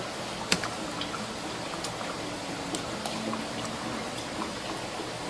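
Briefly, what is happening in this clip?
A kitchen knife slicing shark fillets on a plastic cutting board. There are a few sharp clicks of the blade on the board.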